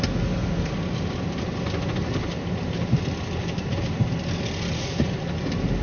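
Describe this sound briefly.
Car cabin noise while driving slowly on an unpaved sandy track: a steady low engine and road rumble with a few light knocks and rattles.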